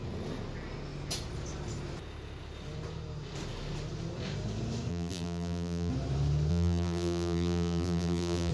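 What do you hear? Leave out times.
Alexander Dennis Enviro400 double-decker bus heard from inside the cab area: the engine runs quietly while the bus stands at a red light, with a few light rattles.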